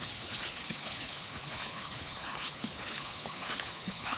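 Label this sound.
horse hooves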